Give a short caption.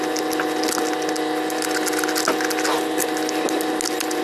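Thin plastic drinks bottle crackling and clicking as it is handled and a wooden stick is pushed through holes in it.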